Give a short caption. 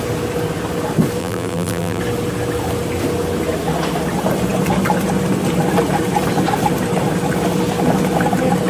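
Liquid flavouring poured from a can into the hopper of an Emery Thompson 12-quart batch freezer, over a steady low hum.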